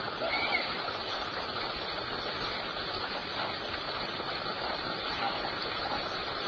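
Steady rushing background noise, like running water, with a couple of faint brief chirps about half a second in.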